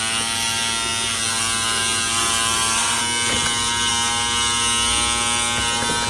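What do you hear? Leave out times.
Electric hair trimmer buzzing steadily.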